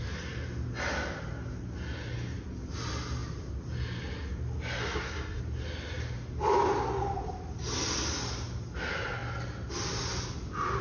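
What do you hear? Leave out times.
A man breathing hard after a set of double kettlebell front squats.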